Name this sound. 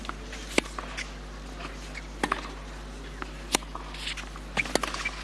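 tennis racket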